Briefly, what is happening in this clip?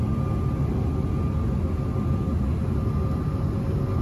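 Steady cabin noise inside a Bombardier CRJ-900 airliner in flight. A loud, even rumble of airflow and the rear-mounted jet engines, with a thin steady whine on top.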